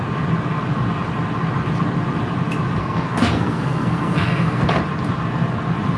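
Air fryer running, its fan giving a steady hum with a faint whine. Two short knocks sound about three and four and a half seconds in.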